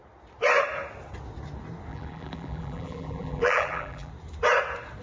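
A dog barking: one bark about a second in, then three more in quicker succession near the end.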